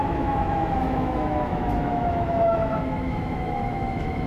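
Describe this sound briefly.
Keisei 3000 series electric train running, its inverter and traction motors whining in several tones that fall slowly in pitch as the train slows, over a low rumble of wheels on rail.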